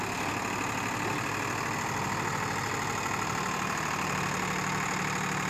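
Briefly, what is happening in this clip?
Sonalika DI 745 III tractor's three-cylinder diesel engine running hard and steady, pulling a fully loaded trolley stuck in mud.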